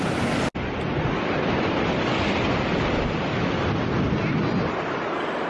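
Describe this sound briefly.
Ocean surf breaking and washing up the sand in a steady rush of waves and foam.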